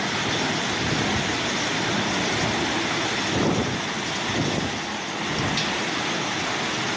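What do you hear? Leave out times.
Heavy wind-driven rain pouring down in a storm, a loud, steady rushing hiss.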